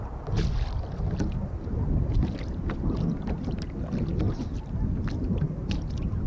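Wind buffeting the microphone with a steady low rumble, over lapping water and scattered small clicks and knocks.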